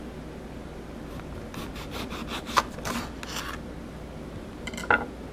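Kitchen knife slicing through a peeled lemon on a wooden cutting board: a few faint rasping strokes about one and a half to three and a half seconds in, with a sharp tap in the middle and a short knock near the end.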